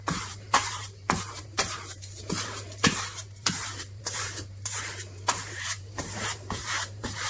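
Paintbrush scrubbing paint onto a canvas: faint brushing strokes, about two a second, over a low steady hum.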